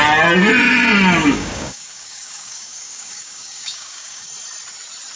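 A deer calling: a loud, drawn-out call that rises and falls in pitch and breaks off about one and a half seconds in.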